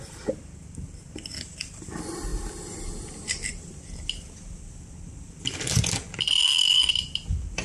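Handling noise of a metal Geiger–Müller tube being swapped in a tester's crocodile clips: scattered small clicks of the clips and metal rubbing, then a louder harsh scrape with a squeak in it about five and a half to six and a half seconds in, followed by a couple of knocks.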